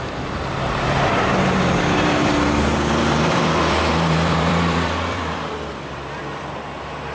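A motor vehicle driving past on the street, its engine and tyre noise swelling about a second in, loudest around two seconds, then fading away by about six seconds, the engine note stepping in pitch as it goes.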